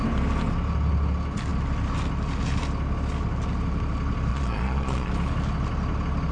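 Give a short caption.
Heavy diesel engine idling steadily.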